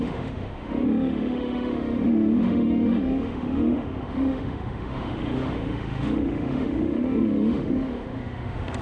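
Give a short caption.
Dirt bike engine, heard close from the rider's helmet, revving up and down continuously while trail riding.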